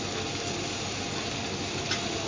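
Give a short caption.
Cubes of Chateaubriand beef tenderloin sizzling steadily on a hot teppanyaki steel griddle.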